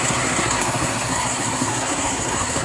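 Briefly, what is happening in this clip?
Motorcycle engine.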